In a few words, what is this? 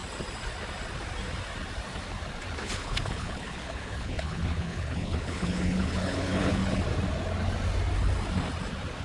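ambience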